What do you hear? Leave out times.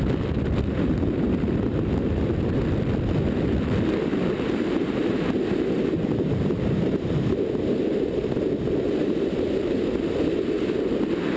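Wind rushing and buffeting over the microphone of a camera carried on a paraglider in flight.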